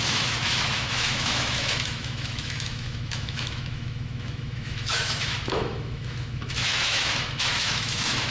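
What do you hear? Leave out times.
Masking paper crinkling and rustling as it is handled and pressed against the panel, with masking tape pulled and pressed down.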